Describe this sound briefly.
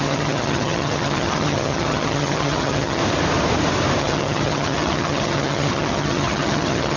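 Water pouring over a small two-tiered waterfall into a rocky river pool, a steady, even rush of falling water that does not change.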